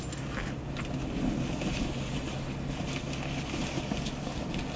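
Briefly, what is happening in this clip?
Car engine idling, heard from inside the cabin, with a few knocks and rubbing as helium balloons are pushed into the back seat.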